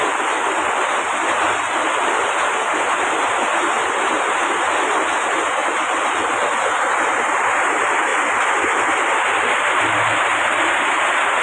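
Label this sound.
rain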